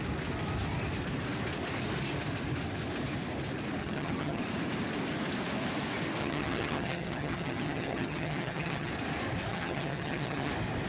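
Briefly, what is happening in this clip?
Freight train cars rolling past close by: a steady, loud rumble of steel wheels running on the rails.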